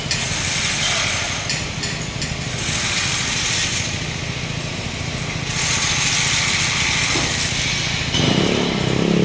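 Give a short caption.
Road traffic with a steady low engine hum.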